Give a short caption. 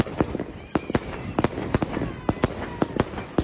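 Aerial fireworks firing in quick succession.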